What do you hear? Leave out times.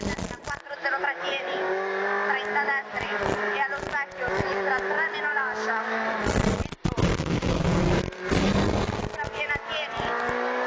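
Renault Clio Williams rally car's 2.0-litre four-cylinder engine heard from inside the cabin under hard driving, climbing in pitch in long rising sweeps as it pulls through the gears.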